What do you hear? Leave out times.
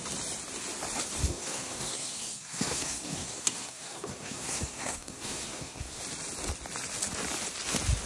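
Walking through low shrubs and small spruce: steady rustling of branches and footsteps through brush, with a few low rumbles on the microphone.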